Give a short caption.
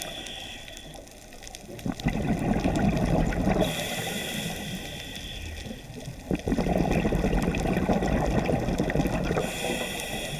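Scuba diver breathing through a regulator underwater: about five slow breaths, each a hiss of air drawn through the regulator and a rush of exhaled bubbles.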